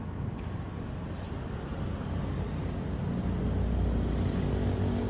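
Road traffic noise: a steady low engine rumble with a hum in it, growing a little louder in the second half.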